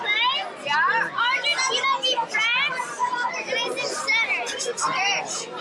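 Children's voices talking over one another, high-pitched chatter in a room.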